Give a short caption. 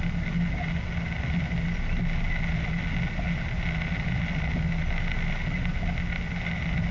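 Steady running noise of a diesel train heard inside the driver's cab: a low engine hum with wheels rolling over the track, even and unchanging.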